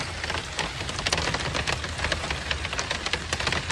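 Steady rain falling on the truck, a dense, even patter of drops, heard from inside the vehicle.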